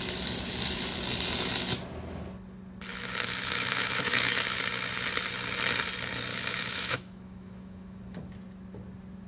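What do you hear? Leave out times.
Stick (arc) welder's arc crackling and sizzling as leveling nuts are tack-welded onto a steel tube.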